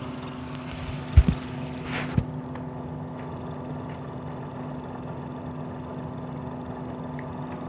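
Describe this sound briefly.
Compressor of a homemade air conditioner running with a steady hum.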